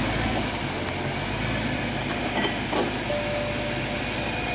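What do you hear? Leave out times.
2013 BMW M3's 4.0-litre V8 running through an M Performance exhaust as the car creeps along at low speed and idles.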